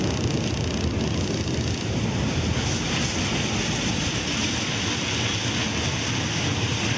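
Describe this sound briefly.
Steady rushing, rumbling noise of a small amusement-park train ride running on its elevated track, heavy with wind on the microphone.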